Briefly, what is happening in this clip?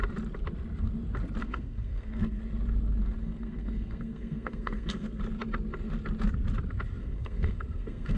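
A bicycle being ridden, heard from the bike: a steady rumble of tyres and wind on the microphone, with frequent small rattles and clicks from the frame and fittings.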